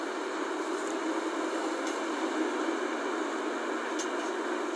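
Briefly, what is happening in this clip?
Volvo crawler excavator working.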